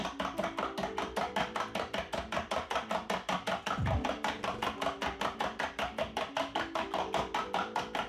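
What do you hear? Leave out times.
A fork beating two raw eggs in a stainless steel bowl.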